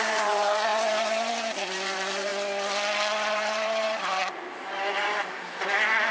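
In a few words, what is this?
rally car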